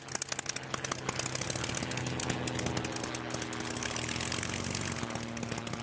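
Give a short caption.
Propeller engine of a vintage Avia B.H.5 light monoplane running as the aircraft taxis on grass, a steady rapid beat.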